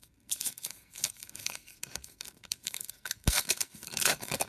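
A sealed baseball card pack's crimped wrapper crinkling in the hands and being torn open. The loudest ripping comes about three seconds in, with a sharp snap, and again just after four seconds.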